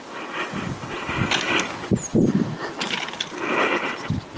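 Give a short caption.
Red deer stag roaring in the rut.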